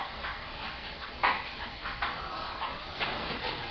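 Small, irregular clicks and taps from makeup being handled and applied, about a dozen spread across the few seconds.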